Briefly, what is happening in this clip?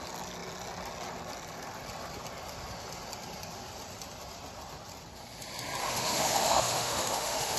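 Lionel O-27 Santa Fe Warbonnet electric toy train running on three-rail track.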